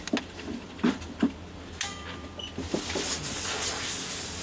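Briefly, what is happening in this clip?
Nikon AF-S DX NIKKOR 18-55mm VR II kit lens and camera body handled with gloved hands: scattered sharp clicks and soft rubbing from the lens's rings, switches and bayonet mount.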